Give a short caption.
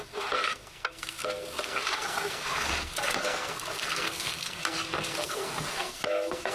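Long metal ladles stirring and scraping onion-tomato masala frying in oil in large aluminium pots: a steady sizzle with repeated scrapes and knocks of the ladles against the pot sides.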